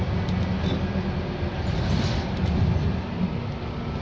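Scania K230UB single-deck bus heard from inside the passenger saloon: its 9-litre five-cylinder diesel engine drones steadily, with road noise and a few light clicks and rattles from the interior.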